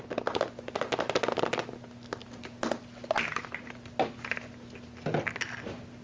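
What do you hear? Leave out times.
Hollow plastic toy surprise eggs handled and opened.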